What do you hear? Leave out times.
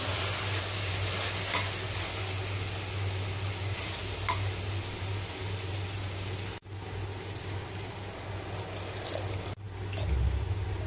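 Spiced chicken pieces sizzling in a steel pot as they are stirred with a metal ladle.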